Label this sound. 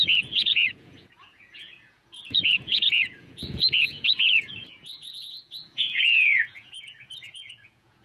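bulbul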